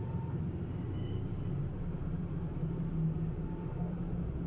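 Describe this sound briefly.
Interior sound of a Van Hool NEW AG300 articulated city bus.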